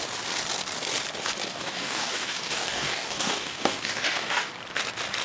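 Steady crackling rustle in dry fallen leaves, with scattered sharper clicks.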